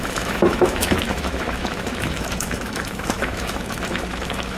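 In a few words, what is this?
eating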